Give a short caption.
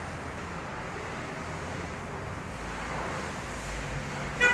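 Paintless dent repair knockdown: a small hammer striking a punch held against a car's steel roof panel.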